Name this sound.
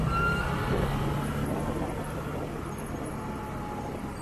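motorcycle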